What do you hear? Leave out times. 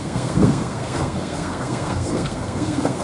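Low rumbling room noise in a church sanctuary, with a few soft bumps and shuffles from people moving about.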